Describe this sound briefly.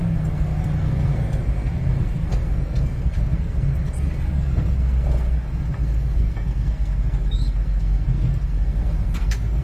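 The engine of a 1961 Chevrolet Apache 10 panel truck is running as the truck drives, heard from inside the cab as a steady deep rumble.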